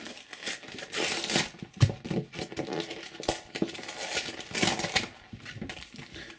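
Paper sticker packets crinkling as they are peeled one by one off a glued cardboard backing board, in short irregular bursts of rustling, with a few light taps as they are set down.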